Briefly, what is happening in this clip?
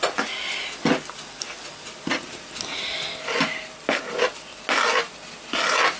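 Kitchen handling sounds: crinkling and rustling with a run of sharp clicks and light knocks, some bunched close together.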